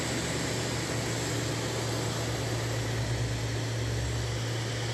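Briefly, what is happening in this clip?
Airbus A330-300 jet airliner running on the apron.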